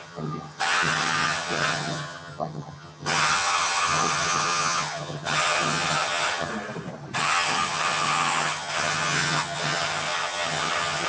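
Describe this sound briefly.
Handheld power carving tool grinding into rosewood in several long passes: a wavering whine over a rasping noise, broken by short pauses between passes.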